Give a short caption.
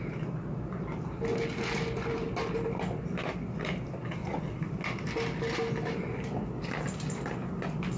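A dog crunching dry kibble from a metal bowl: a run of irregular sharp crunches and clicks as it chews.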